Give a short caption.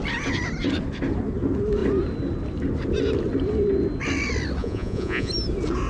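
A flock of pigeons cooing continuously, with several higher calls from gulls cutting in now and then.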